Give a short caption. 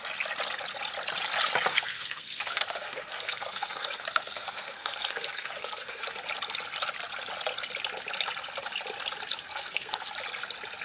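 Steady trickle of running water, with occasional splashes as tubers are washed by hand in a basin of water.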